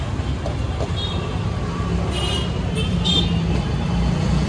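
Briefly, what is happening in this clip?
Street traffic rumble.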